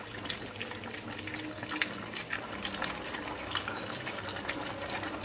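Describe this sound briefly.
Five puppies lapping milk from a shallow tray: a faint, irregular patter of many small wet licks and slurps overlapping one another.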